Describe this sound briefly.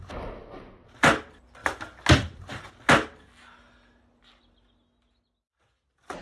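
Skateboard flip tricks in a room: repeated sharp clacks of the tail popping and the board and wheels landing and hitting the floor, in two quick runs.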